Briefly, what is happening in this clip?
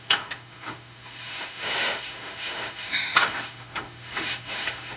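Hand ratchet with a 15 mm socket clicking in short, irregular runs as a bolt is tightened. Later come sparser clinks and knocks of metal parts being handled.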